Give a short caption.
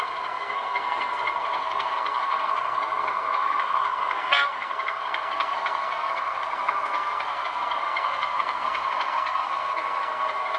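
Recorded diesel engine sound from a DCC sound decoder in an OO gauge model locomotive, a steady drone through its small onboard speaker.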